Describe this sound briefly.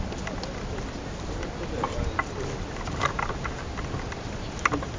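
Outdoor background hiss with scattered sharp clicks and taps at irregular intervals.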